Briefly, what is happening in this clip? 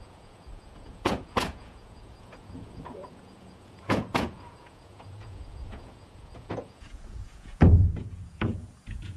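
Nail gun firing nails into wooden batten strips.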